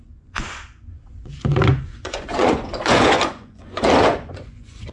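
A sharp knock about half a second in, then a metal tool-chest drawer sliding open and shut with tools rattling inside, in several noisy strokes.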